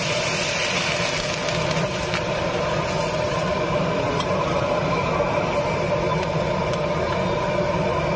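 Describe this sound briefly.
Garlic frying in oil in a steel wok over a gas wok burner: the burner's steady low rumble under sizzling.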